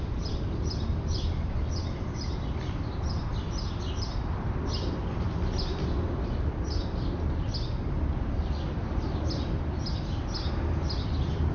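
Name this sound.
bird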